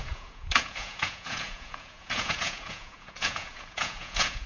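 A hand blade chopping into brush and vines: about eight sharp cuts at uneven spacing, a little under two a second, with leaves and stems rustling in between.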